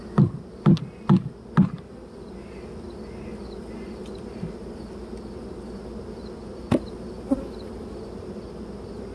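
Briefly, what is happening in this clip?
Honey bees buzzing steadily around an opened hive, broken by runs of sharp knocks.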